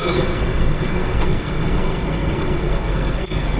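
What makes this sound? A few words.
spoon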